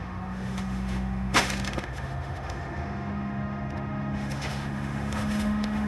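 Footsteps on an old wooden floor littered with debris, with one sharp crack about one and a half seconds in and a few lighter knocks later, over a steady low hum.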